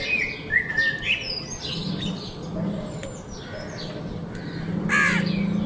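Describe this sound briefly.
House crows cawing on and off with other bird chirps mixed in, in bursts of short calls, over scattered sharp ticks.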